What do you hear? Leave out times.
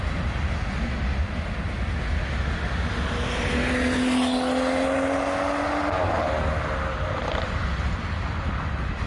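Steady low rumble of city road traffic with a freight train crossing the overpass.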